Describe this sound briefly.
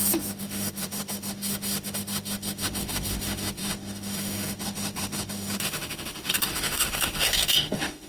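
Air-bearing pad being lapped by hand on abrasive paper over a granite surface plate.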